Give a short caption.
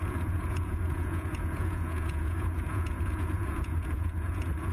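Steady, heavy rumble of wind and road vibration picked up by a GoPro Hero 2 mounted on a bicycle's seat post as the bike rolls along an asphalt road.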